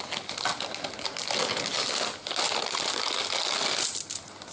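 Plastic bead bags crinkling and rustling in the hands, irregular crackles that die down about four seconds in.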